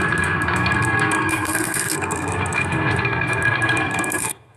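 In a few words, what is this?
marble run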